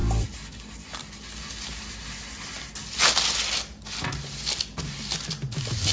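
Hands rubbing and smoothing parchment paper lining a baking tray, a crinkling rustle with one louder crinkle about three seconds in.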